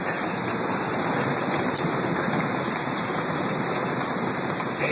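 Steady rain falling on wet pavement, an even hiss with a few faint drop ticks.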